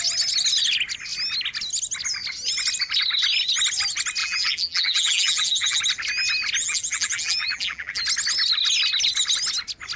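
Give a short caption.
A bird-trapping lure recording of small songbirds calling: a busy, layered mix of high, rapid chirps and trills.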